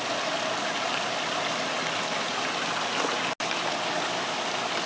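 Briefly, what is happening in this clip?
Steady hiss of running water, with no distinct events.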